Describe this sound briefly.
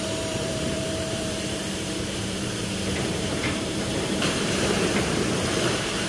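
Sennebogen material handler's engine and hydraulics running steadily with a constant hum and whine as it works its clamshell grab.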